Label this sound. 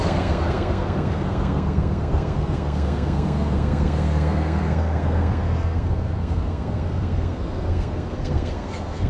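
vehicle engine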